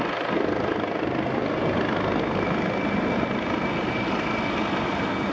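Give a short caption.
AgustaWestland AW139 twin-turbine helicopter flying overhead, its rotor and engines running steadily.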